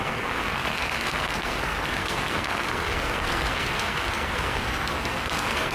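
Steady, faint rain falling, with a few sharper drop ticks scattered through it; the clearest comes near the end.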